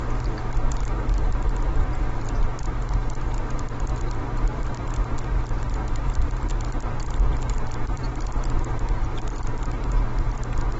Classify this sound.
Sound effects > Natural elements and explosions